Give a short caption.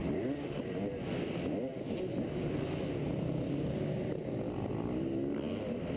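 2003 Honda CR250R's single-cylinder two-stroke engine being ridden hard on a dirt motocross track, its pitch rising and falling over and over as the rider opens and closes the throttle through corners and jumps.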